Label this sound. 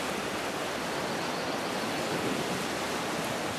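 water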